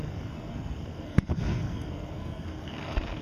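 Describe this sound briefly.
Aerial firework shells bursting.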